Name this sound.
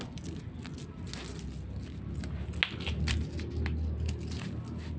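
animal call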